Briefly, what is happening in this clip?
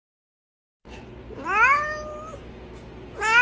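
Domestic cats meowing.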